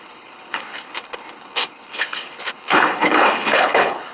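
Short bursts of rustling and scraping as gloved hands press and work resin-wet cloth into a wing mold. A faint click comes first, then a brief rustle, then a louder run of rubbing about three seconds in.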